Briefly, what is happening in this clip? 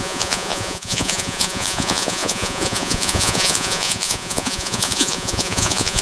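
Wood campfire of split sticks crackling and popping.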